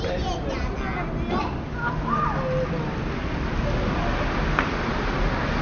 Japan Präfektur ChibaMatsudoShinmatsudo, ７丁目 - Children play in suburban park in Tokyo(Chiba
you can hear the children play in the park and adults playing something like crocket (similar to the actual photo; the persons on the open space in the park; this is where you can hear the crocket sound from);
it was recorded from my balcony at the second floor with a Sony D50;
one problem in this recording is the reflected sound from the next building that is about 3-4m apart and maybe the other building on the left side that is farther away; that is why there is some hall in the sound;
千葉県 (Chiba), 日本, 11 February 2013, 13:22